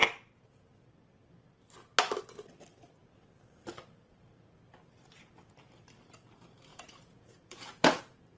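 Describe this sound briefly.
Scattered sharp taps and short rustles, about five louder clicks among softer scrapes, as a small dog knocks and paws at a tin can and a cardboard box on a glass table.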